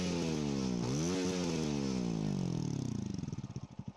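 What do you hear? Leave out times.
TVS Apache RTR 200's single-cylinder four-stroke engine through its stock exhaust, idling with quick even pulses that grow louder.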